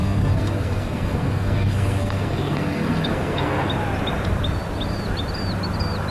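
A small bird chirping a quick run of short, high notes, about three a second, over a steady low hum. A couple of sharp taps come just before the chirping starts.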